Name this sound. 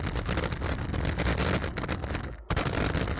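wind noise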